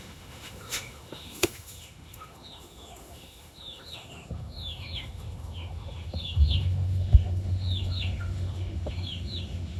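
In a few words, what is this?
chick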